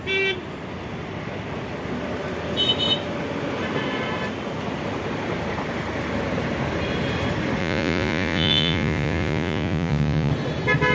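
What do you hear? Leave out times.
Road traffic running steadily, with short vehicle horn toots several times.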